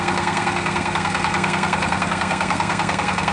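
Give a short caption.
24 hp diesel engine running steadily under load, driving a baling press as its press plate rises, with a fast, even chugging.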